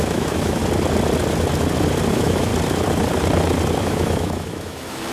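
PBY Catalina flying boat's twin Pratt & Whitney R-1830 radial engines running with a steady propeller drone, easing off slightly near the end.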